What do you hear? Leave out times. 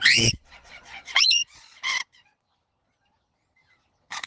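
Rainbow lorikeet calling: a string of short squawks and chattering calls.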